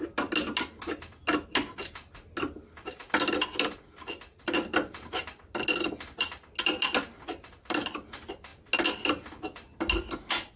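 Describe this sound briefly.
An adjustable wrench clicks against the nut of a screw puller as it is turned in short strokes, drawing the wet cylinder sleeve out of an antique IHC Type M engine.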